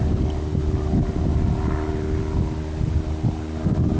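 Wind buffeting the microphone in uneven gusts, over a steady low hum.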